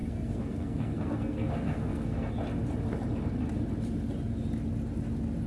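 Steady low engine hum with a constant droning tone, unchanging throughout.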